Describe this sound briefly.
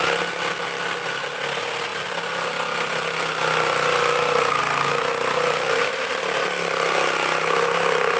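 Corded electric jigsaw sawing through a thick wooden plank.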